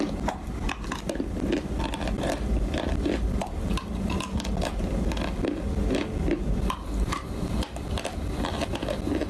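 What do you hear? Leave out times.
Close-miked crunching and chewing of chalk lumps in the mouth: dense crackling and sharp cracks as the chalk is bitten and ground between the teeth.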